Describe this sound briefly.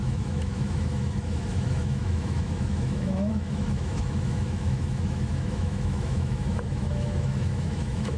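Steady low motor hum.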